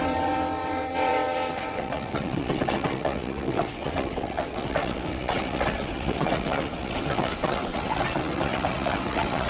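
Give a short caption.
Diesel locomotives rolling past at close range with their engines running.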